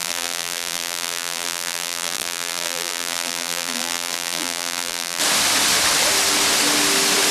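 Small waterfall on a mountain creek, several thin streams falling over a mossy rock face: a steady, even hiss of falling and splashing water.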